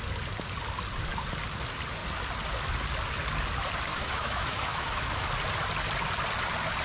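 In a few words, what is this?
rushing water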